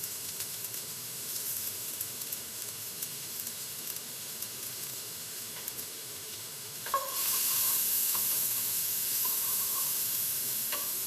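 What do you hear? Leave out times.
Onion and curry leaves frying in hot oil in a steel pot, sizzling steadily as a wooden spoon stirs them, with occasional light knocks of the spoon on the pot.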